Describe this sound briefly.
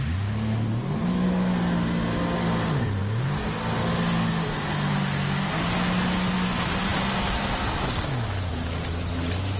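A 250 hp jet boat's engine running at speed, its pitch dipping and climbing again several times as the revs change, over the steady rush of water and spray from the hull and jet wake.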